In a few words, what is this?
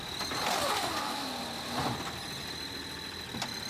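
garbage truck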